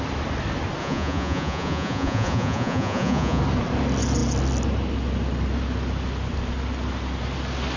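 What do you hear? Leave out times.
Sea waves washing against the shore, with wind on the microphone.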